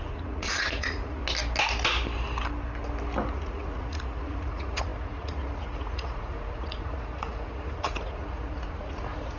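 People eating: chewing and small clicks of dishes and utensils, with two short loud bursts of noise about one and two seconds in, over a steady low hum.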